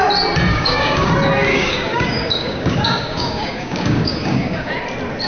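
A basketball being dribbled on a wooden gym floor, with short high sneaker squeaks and faint crowd chatter echoing in the gym.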